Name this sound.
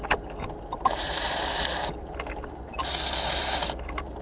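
arc welder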